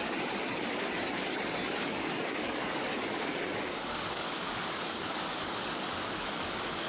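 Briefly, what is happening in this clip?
Monsoon floodwater rushing in a fast, muddy torrent: a steady noise of churning water.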